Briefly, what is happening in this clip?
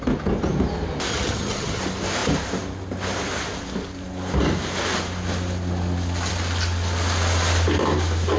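Knocks and clatter as an aftermarket racing bucket seat is handled and set down on a folding table.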